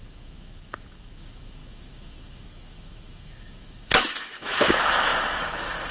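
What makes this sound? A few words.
gunshot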